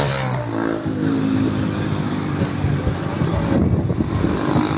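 Small motorcycle running while being ridden in town traffic, with wind buffeting the microphone. A vehicle horn's steady tone bends down and fades out in the first second.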